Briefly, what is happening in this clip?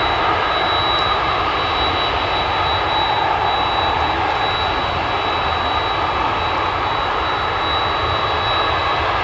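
Airliner engines running at a distance.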